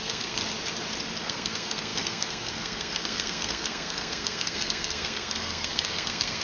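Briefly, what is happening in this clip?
Kato E233 Chuo Line model train running along the track.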